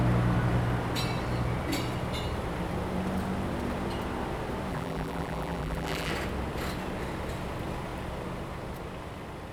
Cihui 1st St., Ji'an Township - At the roadside
At the roadside, Traffic Sound, Sound of construction
Zoom H2n MS+XY